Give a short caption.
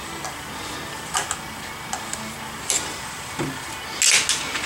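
Small parts and hand tools handled at a lathe's steel bench: a few light, sparse clicks.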